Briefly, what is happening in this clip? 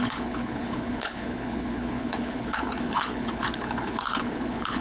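Irregular sharp plastic clicks and rattles as a transformed toy cube is pressed into its clear plastic case, handled inside it and pulled back out.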